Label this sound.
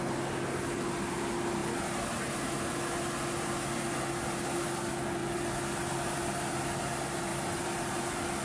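engine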